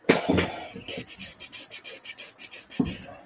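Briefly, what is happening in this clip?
A man coughing.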